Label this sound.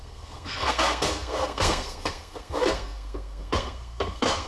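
seal removal tools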